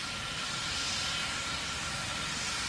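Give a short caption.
Steady noise of the Terran 1 rocket's first-stage engines, nine Aeon 1 methane engines, firing during ascent. A faint steady high tone sits over the noise.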